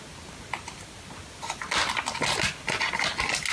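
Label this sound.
plastic bag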